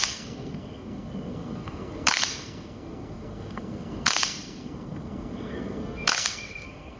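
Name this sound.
BB gun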